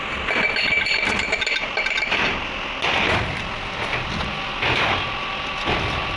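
Metal clinking and scraping as a compressor oil filter element is worked loose and slid out of its steel housing: a quick rattle of small ringing clicks, then a few short scrapes.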